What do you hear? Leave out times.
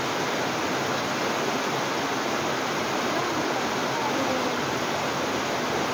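Heavy typhoon rain falling steadily on trees and roofing, with water pouring off the eaves: a dense, even hiss.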